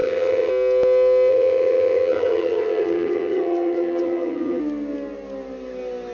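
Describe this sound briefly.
Mechanical air-raid siren sounding a steady two-note chord.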